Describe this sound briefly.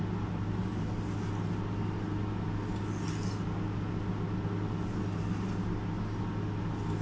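Steady low hum of workshop machinery running.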